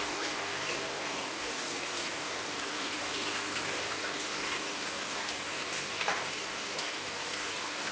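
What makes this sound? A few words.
aquarium water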